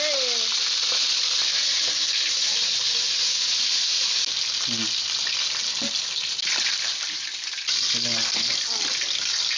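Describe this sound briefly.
Bele fish sizzling as it fries in hot oil in an aluminium wok, with scrapes and clicks from a spatula turning the pieces.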